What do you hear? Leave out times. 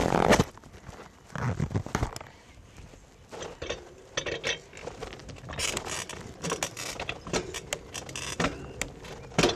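A bicycle ridden fast off-road, heard from a camera carried on the bike: knocks and rattles over bumps.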